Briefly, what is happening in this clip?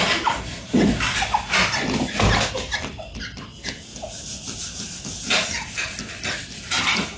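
Grey francolins giving short, soft chirping notes, with scattered clicks and scrapes as they peck at a gritty cement floor.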